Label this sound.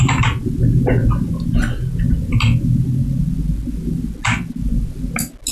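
computer mouse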